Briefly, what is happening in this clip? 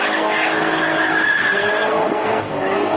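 Car doing a sustained burnout: the engine is held high in the revs, rising and falling, while the spinning rear tyres squeal steadily.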